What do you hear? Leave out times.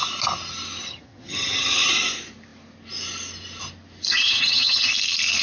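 Gravity-feed airbrush spraying paint. Several short puffs of hiss with a sharp click in between.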